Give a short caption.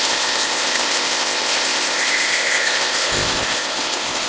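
Toyota Corolla Verso's four-cylinder VVT-i petrol engine idling steadily, heard close up over the open engine bay.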